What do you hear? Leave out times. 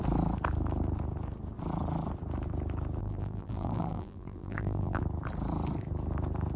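Brown tabby cat purring steadily while it suckles on its own tail, a kitten-like comfort behaviour.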